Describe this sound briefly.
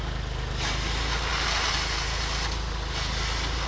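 Tractor engine running steadily, driving a homemade shaft-driven chainsaw log cutter; the saw chain's high hiss runs over the engine and drops away briefly several times as it cuts into the wood.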